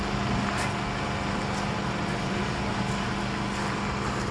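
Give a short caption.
Steady city background noise: a low rumble of traffic with a faint steady hum underneath.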